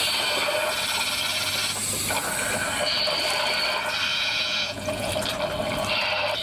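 Diver breathing through a full-face mask regulator: rushing, bubbling breaths that come and go in spells of a second or two.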